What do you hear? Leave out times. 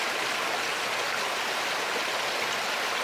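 Small stream of water cascading over rocks.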